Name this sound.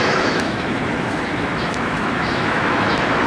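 factory machinery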